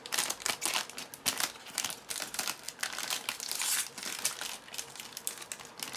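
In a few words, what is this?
foil wrapper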